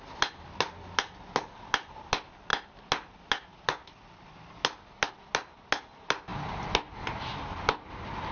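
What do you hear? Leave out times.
An abrasive cut-off saw cutting leaf-spring steel.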